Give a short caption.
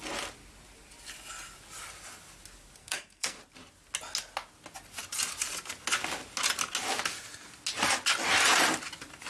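Plastic laptop casing being handled: scattered sharp clicks, knocks and rubbing as the Lenovo B575e's chassis is turned over and its lid and palm rest are moved on a wooden bench.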